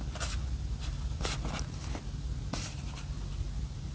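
Fingers shifting their grip on a cardboard product box, giving a few faint, short scrapes and rustles against the card over a low steady hum.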